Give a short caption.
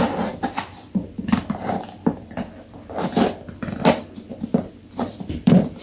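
Bare feet slipping into patent leather stiletto pumps, the shoes shuffling and tapping on a laminate floor.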